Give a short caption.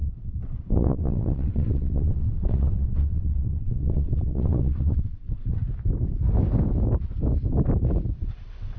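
Wind buffeting the microphone in a loud, low rumble.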